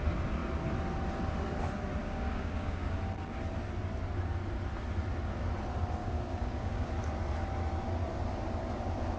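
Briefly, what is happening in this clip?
Steady low drone of greenhouse ventilation fans, with a faint steady tone above the rumble.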